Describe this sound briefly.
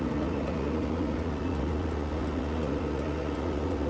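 Peterbilt semi-truck's diesel engine running, heard from inside the cab.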